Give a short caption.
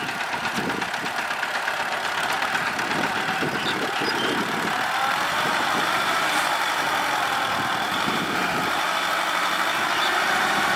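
Kubota M6040SU tractor's four-cylinder diesel engine running under load as it pushes a combine harvester stuck in mud, the engine note swelling and pulsing unevenly as the wheels work in the mud.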